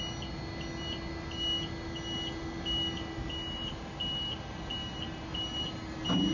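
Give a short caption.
Haulotte Star 20 vertical mast lift raising its platform: its electric hydraulic pump runs with a steady hum while the lift's motion alarm beeps rapidly and regularly.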